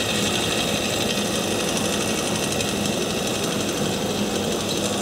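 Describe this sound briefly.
HO-scale Tenshodo brass Southern Pacific 4-6-2 model steam locomotive running along the track: the steady whir of its small electric motor and gears, even and unbroken, as a smooth-running loco should sound.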